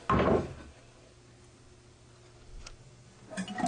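Toilet trip handle pushed down with a single loud clunk as the flush is set off. Near the end, the last water starts to rush and gurgle out of the emptied tank.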